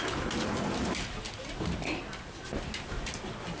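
Soft handling noise with a few light, separate knocks as fabric is pushed into the drum of a front-loading washing machine.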